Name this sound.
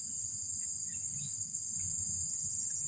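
insects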